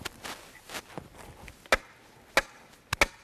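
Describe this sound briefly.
Hammer blows driving a wooden stake into the ground to hold a silt fence.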